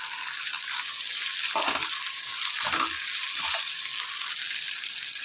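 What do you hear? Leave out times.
Chicken pieces and sliced vegetables sizzling in hot oil in a pan while a metal spatula stirs them, with scrapes and knocks of the spatula against the pan.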